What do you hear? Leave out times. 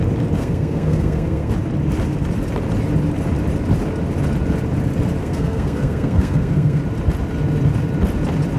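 Steady cabin noise of a jet airliner taxiing after landing: a low, even rumble from the engines at idle and the wheels rolling, with a faint steady whine above it.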